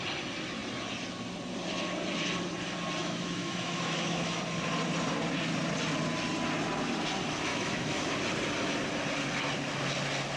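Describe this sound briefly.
Wings Air ATR 72-600 turboprop airliner approaching and landing: its twin Pratt & Whitney PW127 turboprops give a steady hum and whine that grows louder as the aircraft comes in and touches down, the whine falling slightly in pitch.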